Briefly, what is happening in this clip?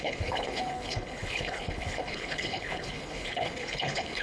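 Water splashing and gurgling from canoe paddle strokes and the hull moving through the water.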